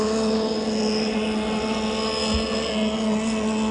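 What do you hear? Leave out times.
CMB 26cc two-stroke engine of a Pacer 70 RC racing boat running flat out, a steady high-pitched buzz whose pitch holds nearly constant throughout.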